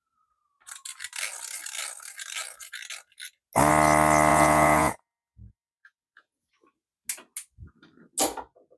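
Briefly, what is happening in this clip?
Handheld desoldering gun working on a circuit board.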